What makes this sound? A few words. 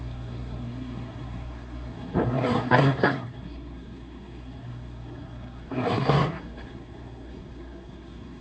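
sewing machine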